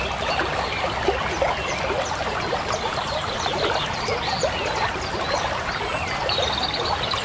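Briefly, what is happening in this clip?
Steady trickling, stream-like water sound, crowded with tiny ticks, with scattered short high chirps, some in quick runs.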